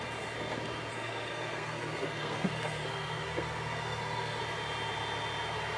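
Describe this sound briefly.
Jeep Wrangler engine running at low revs as it crawls over rocks toward the listener, growing gradually louder.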